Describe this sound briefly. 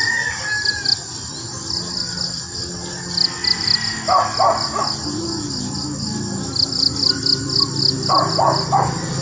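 Rural roadside ambience.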